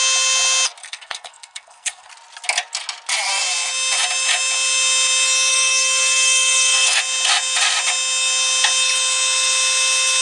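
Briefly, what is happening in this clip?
Air impact wrench running in a steady, buzzing stream on rusted rear-suspension bolts.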